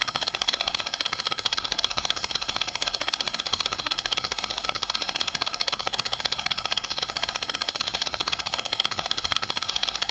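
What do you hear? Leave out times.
Cine film projector running: a steady, rapid, even clatter from the film transport.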